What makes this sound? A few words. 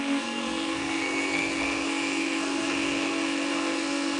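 rotary tool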